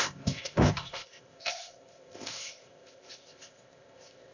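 Kitchen handling noises as a plastic jar and utensils are moved over the bowl: a sharp clatter at the start and a dull thump about half a second in, then a few faint clinks and rustles, over a faint steady hum.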